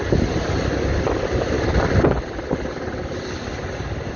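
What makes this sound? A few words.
ambient noise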